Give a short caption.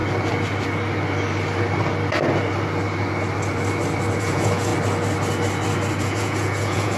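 Wheat flour being sifted by hand through a steel sieve.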